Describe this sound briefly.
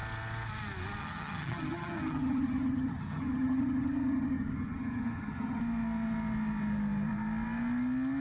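Racing motorcycle engine at high revs, heard from a camera mounted on the bike, its pitch sinking and climbing again as the rider works the throttle and gears through the corners.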